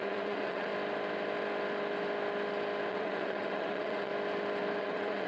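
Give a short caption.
Steady electrical hum with several held tones, from an induction cooktop running under a pan.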